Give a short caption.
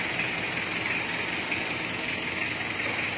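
Engine of an odong-odong mini tourist train, an Isuzu Panther engine, idling steadily with a constant hiss-like clatter.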